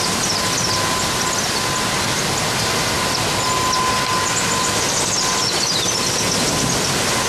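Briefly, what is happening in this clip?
Distant diesel locomotives running as they slowly pull a grain train, heard under an even rush of wind and outdoor background noise, with birds chirping high over it.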